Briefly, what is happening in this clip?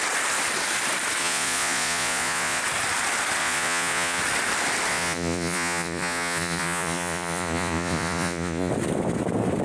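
Sea surf washing over a rocky shore: a steady rushing hiss that swells louder a few times, with wind on the microphone.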